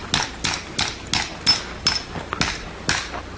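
A hammer driving a sturdy tent peg into the ground to stake down a large shelter: about a dozen sharp, even strikes, roughly three a second.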